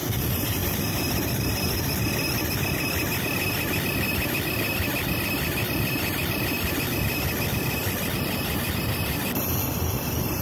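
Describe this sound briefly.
Laser marking machine engraving lettering into a shotgun receiver: a steady high-pitched whine and buzz from the scanning head over the rush of the fume extractor.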